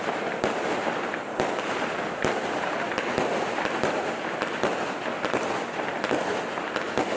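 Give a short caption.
Standard Fireworks Beefeater 54-shot firework cake firing: a rapid, unbroken run of shells bursting, many sharp bangs in quick succession with crackling between them.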